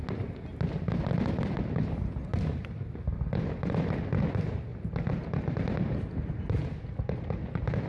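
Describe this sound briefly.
Fireworks finale.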